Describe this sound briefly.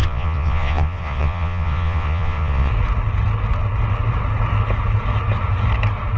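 Wind buffeting the microphone of a handlebar-mounted camera on a road bike at race speed, about 25 to 30 mph: a loud, steady low rumble with tyre and road hiss.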